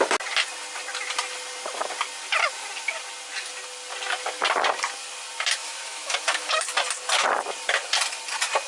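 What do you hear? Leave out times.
Slatted wooden rack pieces being handled, giving irregular light wooden clicks and knocks with scratchy rubbing in between.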